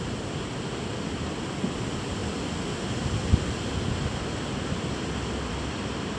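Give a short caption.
Steady rushing noise of a storm outdoors, with a few faint knocks.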